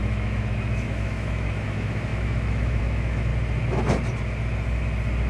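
John Deere 6120 tractor's diesel engine running steadily while mowing, heard from inside the cab as a low, even drone. A brief sharp sound stands out about three and a half seconds in.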